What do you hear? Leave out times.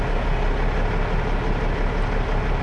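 Heavy-duty Peterbilt rotator wrecker's diesel engine running steadily at constant speed, with a steady hum and a deep rumble.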